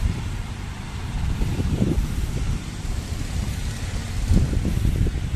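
Road traffic on a nearby road: a low, uneven rumble with a couple of louder swells, one midway and one near the end.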